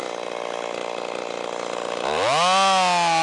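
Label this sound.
chainsaw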